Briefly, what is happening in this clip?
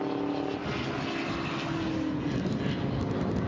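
Supercharged V8 of a Ford SVT Lightning pickup running hard on a race track.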